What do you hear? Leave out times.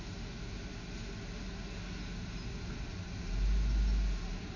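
Steady rumble of heavy machinery: an excavator's diesel engine running as it digs and loads sand into dump trucks.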